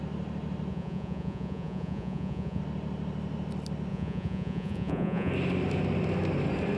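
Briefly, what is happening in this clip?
City transit bus heard from inside the cabin.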